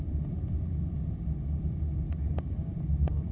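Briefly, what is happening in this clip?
Steady low rumble of airflow around a two-seat glider's cockpit during the landing approach and touchdown.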